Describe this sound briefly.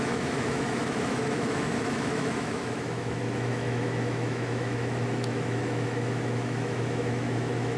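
Steady machinery hum of a commercial kitchen's ventilation fans and refrigeration, with a few held tones.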